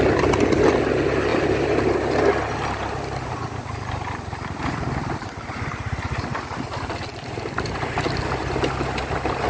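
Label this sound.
motorbike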